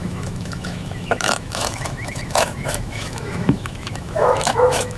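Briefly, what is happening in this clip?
Old Timer fillet knife with a 7.5-inch blade cutting along a flounder's backbone and rib bones to free the fillet for a boneless whole fish: scattered crunching clicks as the blade catches on the bones.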